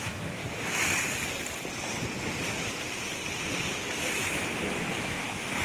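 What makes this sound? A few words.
ocean waves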